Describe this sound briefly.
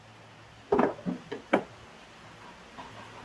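Irregular sharp metallic clinks and knocks, some in quick pairs, from metal tools and small engine parts being handled and set down.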